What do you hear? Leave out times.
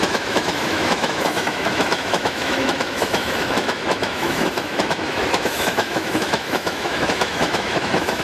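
A long freight train of open gondola wagons passing at speed: a steady rumble with continuous clickety-clack of wheels on the rails, and a faint high steady whine underneath.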